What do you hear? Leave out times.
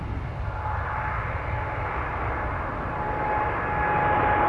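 An airplane's engines passing close.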